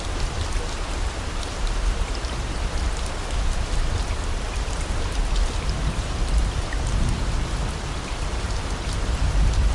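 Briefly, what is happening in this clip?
Steady rain falling on a surface, with fine scattered droplet ticks.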